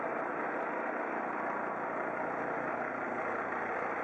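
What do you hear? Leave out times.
Eurocopter EC 155 B Dauphin helicopter flying overhead, its rotor and turbines making a steady, loud drone.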